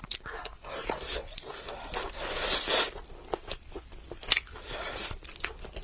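Close-up eating sounds: biting into a piece of fried sausage and chewing it, with a steady run of short crunches and wet mouth clicks.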